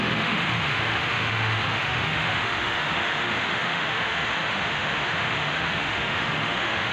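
Steady, even hissing noise with no distinct events.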